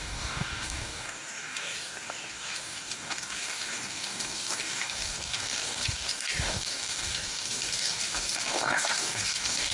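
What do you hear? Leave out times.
Whey draining out of a cloth-lined wooden tofu mould full of fresh curds, trickling and splashing off the bench onto the ground.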